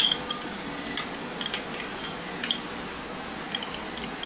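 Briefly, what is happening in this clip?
Small screwdriver turning tiny screws into a handheld microphone's metal body.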